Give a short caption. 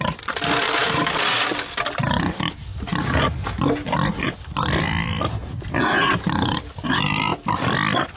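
Several domestic pigs grunting and squealing at close range, short calls overlapping in quick succession.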